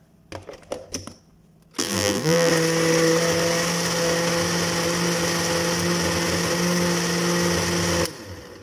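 A few light clicks, then a countertop blender starts, spins up and runs at a steady pitch for about six seconds, blending a milk-and-fruit smoothie. Near the end it switches off and winds down.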